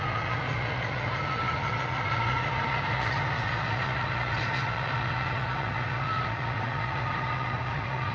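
SoundTraxx DCC sound decoder in an HO-scale model diesel locomotive playing a steady diesel engine idle through its small onboard speaker.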